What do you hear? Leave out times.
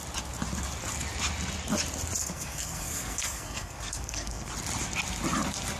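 Two small dogs playing and chasing each other, with a few short dog noises among many light, quick clicks and patter of their feet.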